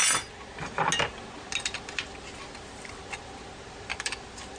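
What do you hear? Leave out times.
Steel wrenches clinking against each other and the workbench as one is put down and another picked up.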